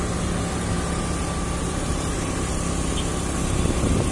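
A motor vehicle running steadily along a rain-wet road: a continuous engine hum under the hiss and rumble of tyres and rushing air.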